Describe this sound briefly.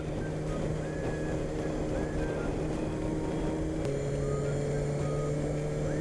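Honda CBR250R motorcycle engine running steadily under way, with wind and road noise.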